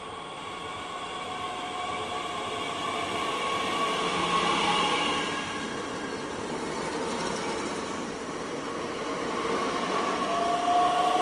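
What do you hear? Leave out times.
Bombardier Talent 2 electric multiple unit running through the station without stopping, its motors whining over the noise of the wheels on the rails.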